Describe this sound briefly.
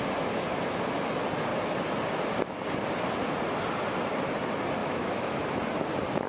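Strong storm wind rushing over the microphone together with breaking ocean surf: a loud, steady roar of noise.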